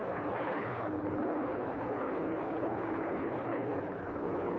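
Motocross motorcycle engines running hard in a steady, loud drone, their pitch shifting a little as the bikes labour up the course.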